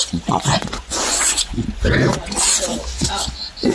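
French bulldog making short, irregular vocal noises up close while play-fighting with a hand.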